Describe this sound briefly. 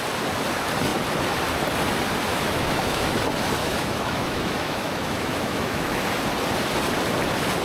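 Whitewater rapids rushing around a packraft running them: a loud, steady rush of churning river water.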